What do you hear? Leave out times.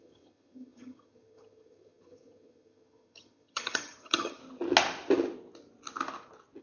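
A person chewing string hoppers and curry close to the microphone.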